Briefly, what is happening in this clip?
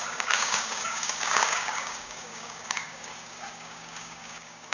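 Plastic mailer and bubble wrap crinkling and tearing as a parcel is opened by hand, with scattered crackles.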